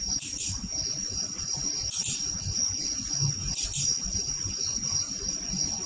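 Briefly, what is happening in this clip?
Computer mouse clicking.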